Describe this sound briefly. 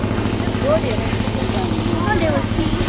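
Steady low hum of an idling engine.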